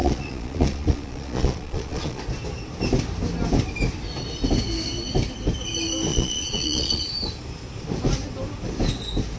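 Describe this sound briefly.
Close-range rumble and rapid clatter of passenger coaches' wheels on the adjacent track as the two trains pass each other.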